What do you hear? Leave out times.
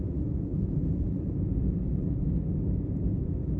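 Airbus A320 cabin noise during the takeoff roll and lift-off, heard from a window seat over the wing: a steady, loud, low rumble of the engines at takeoff power.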